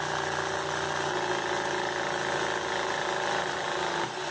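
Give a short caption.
Electric jigsaw running and cutting wood in a string of short edited clips.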